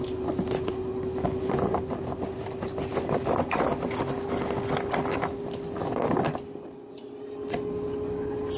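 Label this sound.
utensils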